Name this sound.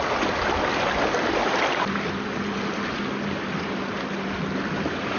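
sea waves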